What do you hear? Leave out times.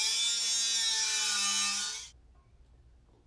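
Angle grinder cutting steel for a motor carriage.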